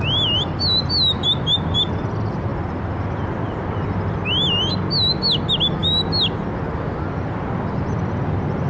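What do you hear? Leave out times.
Oriental magpie-robin singing.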